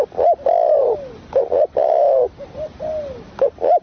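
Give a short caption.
Spotted dove cooing over and over in quick runs of short coos, each falling in pitch, with brief gaps between phrases.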